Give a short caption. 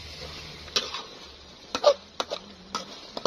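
Catfish pieces sizzling in sauce in a large steel wok while a metal spatula stirs them, scraping and clinking against the pan.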